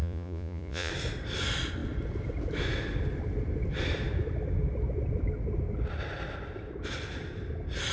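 A swimmer's sharp, gasping breaths, one every second or so, over a steady low rumble of water and wind; it all fades near the end.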